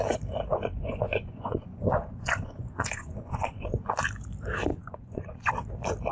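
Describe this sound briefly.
Close-miked mouth sounds of eating rice and chicken curry by hand: continuous wet chewing with crisp crunching bites of raw cucumber, a dense stream of small clicks and crackles.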